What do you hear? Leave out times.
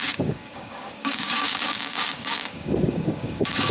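Electric arc welder laying welds on scrap steel legs.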